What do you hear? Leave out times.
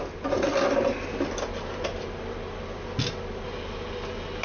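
Hand work on a Stihl MS 250 chainsaw with a screwdriver.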